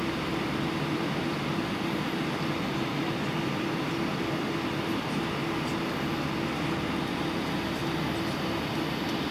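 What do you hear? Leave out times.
Steady cabin noise of an Airbus A319 taxiing: a constant low engine hum under a rushing hiss.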